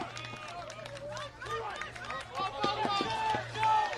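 Several men's voices shouting and cheering at once as runners score on a base hit, over a steady low hum.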